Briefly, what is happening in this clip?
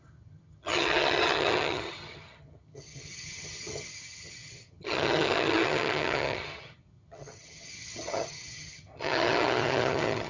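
A green Folat latex balloon being blown up by mouth.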